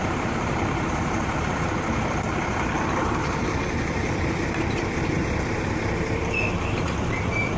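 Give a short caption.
Heavy truck engine running at a steady speed, a constant drone.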